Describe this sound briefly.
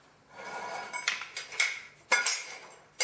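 Concrete pier blocks scraping and knocking against each other as one is lifted out of a crawl space. There is a scrape.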